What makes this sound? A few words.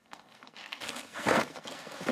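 packaging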